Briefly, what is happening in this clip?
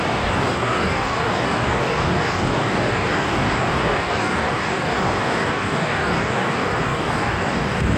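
A steady, even rushing noise.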